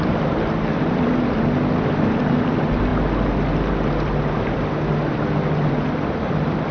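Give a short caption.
A steady mechanical hum with a few held low tones over a wind-like hiss, slowly fading out.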